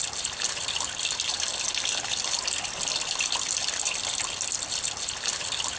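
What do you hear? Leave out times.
Light rain falling into a puddle: a steady patter of many small drops splashing on the water, with no build or let-up.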